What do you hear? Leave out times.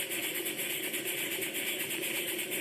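Model Southworth steam boiler feed pump running fast on steam, a steady rapid clatter. Its speed is the sign that it is actually pumping water into the boiler.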